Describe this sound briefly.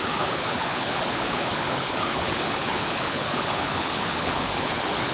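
Steady rushing noise of a rain-swollen waterfall in spate, muddy water pouring down a cliff face, even and unbroken.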